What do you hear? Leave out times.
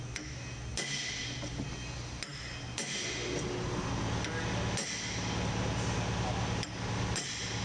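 A hammer strikes a chisel set against a bearing lock nut, driving the nut round to take the play out of a tapered roller bearing. There are sharp ringing metal-on-metal blows in two runs with a pause between.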